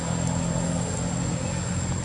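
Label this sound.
vehicle engine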